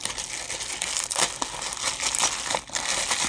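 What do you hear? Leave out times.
Crinkle-cut paper shred and plastic bubble wrap rustling and crinkling under hands digging through a cardboard box and unwrapping an item, with scattered sharp crackles.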